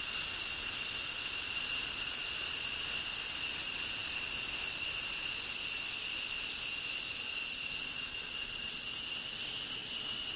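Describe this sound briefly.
F-15 fighter's twin turbofan engines running on the ground, a loud steady high-pitched whine over a jet hiss.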